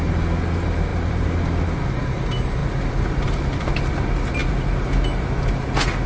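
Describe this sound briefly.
Car engine and tyre noise heard from inside the cabin while driving on a snow-covered road.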